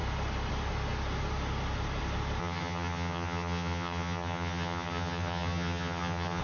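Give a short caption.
Heavy rotator tow truck's diesel engine running steadily at idle, a constant low rumble.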